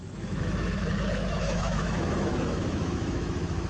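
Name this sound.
excavator engine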